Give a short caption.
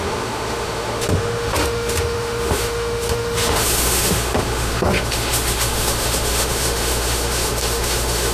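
Dough being portioned by hand with a plastic bench scraper on a steel worktable and the pieces set into a plastic proofing tray: irregular knocks and taps over a steady hum of kitchen equipment.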